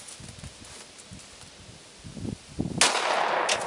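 A single gunshot about three seconds in, a sharp crack whose report trails off over most of a second, after a stretch of faint low knocks.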